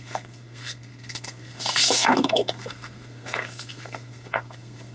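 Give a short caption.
Sheets of patterned paper being handled and laid flat on a desk: light rustling and scattered taps.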